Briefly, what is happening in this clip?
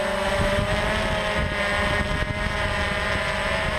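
Quadcopter drone's motors and propellers whining steadily, heard loud and close through the camera mounted on the drone itself, with wind on the microphone.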